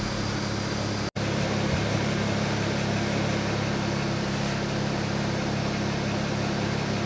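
BMW 335i's turbocharged straight-six idling steadily, heard from the driver's seat in the cabin; the sound drops out for an instant about one and a half seconds in.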